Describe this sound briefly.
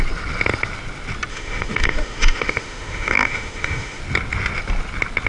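An oar being worked by hand on a small boat: irregular knocks and clunks of the oar against the boat, in clusters of a few strokes at a time.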